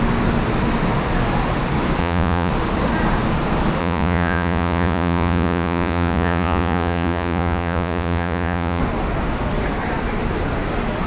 Zuoying Station, Kaohsiung City - Walking through the station
Walking in the station hall, Kaohsiung Mass Rapid Transit
Sony PCM D50+ Soundman OKM II